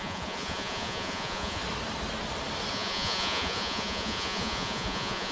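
Steady outdoor background noise of falling rain over a low, distant rumble, swelling slightly about three seconds in.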